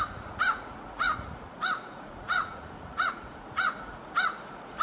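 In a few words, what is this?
bird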